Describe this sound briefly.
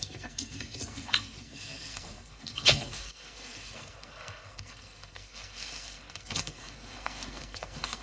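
Wet sponge loaded with a thick paste of powdered cleanser and water being squeezed and worked.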